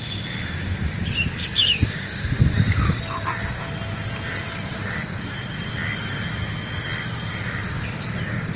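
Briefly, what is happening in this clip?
Steady high-pitched insect chorus, like crickets.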